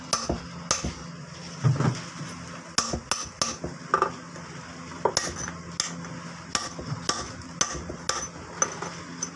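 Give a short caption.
Hammer striking a steel chisel held against a stone flour-mill millstone, chipping along a marked line on its grinding face.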